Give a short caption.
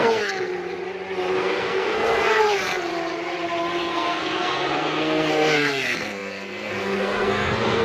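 Superbike racing motorcycles running hard on track, engines climbing in pitch through the gears and dropping at each gear change, over and over.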